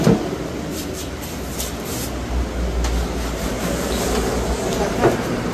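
A low rumble that swells in the middle, with a few short knocks as the plastic mannequin and its stand are handled: one just after the start and two near the end.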